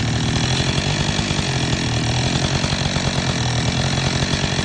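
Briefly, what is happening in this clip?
Husqvarna 576 XP two-stroke chainsaw coming off full throttle.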